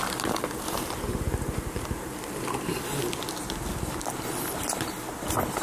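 Close-miked chewing of a mouthful of hash browns, with wet mouth smacks throughout. A few sharp clicks come near the end as the metal fork goes back to the plate.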